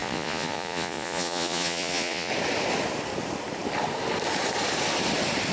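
A steady rushing noise, swelling louder about one and a half seconds in and again about four and a half seconds in.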